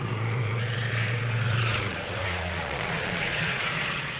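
Propeller airplane flying past, its engine drone steady at first, dropping in pitch about halfway through and fading near the end.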